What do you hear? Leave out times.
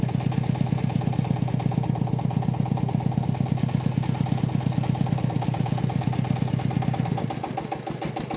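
Single-cylinder diesel engine of a công nông farm truck running steadily under load while it drives its winch, hauling the cassava-laden truck up a rocky slope.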